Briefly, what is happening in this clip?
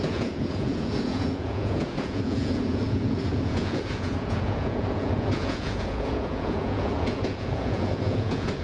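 Railway passenger coach rolling along the track: a steady rumble of wheels on rail with a running clickety-clack of wheels crossing rail joints.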